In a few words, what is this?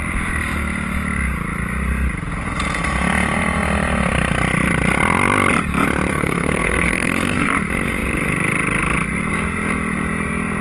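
dirt bike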